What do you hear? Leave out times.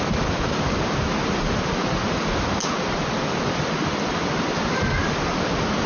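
Wood fire crackling in a metal fire bowl.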